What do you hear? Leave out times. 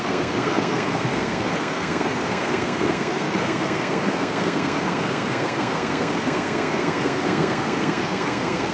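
Shallow mountain stream rushing over rock slabs and small cascades: a steady, unbroken wash of water.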